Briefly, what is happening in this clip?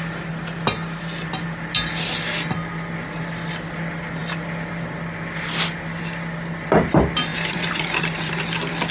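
Stainless steel mixing bowls and a wire whisk clinking now and then as flour and cocoa are tipped from one bowl into another.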